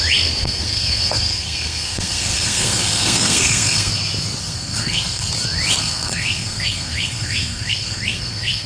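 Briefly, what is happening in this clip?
Summer night chorus of insects: a steady high-pitched drone.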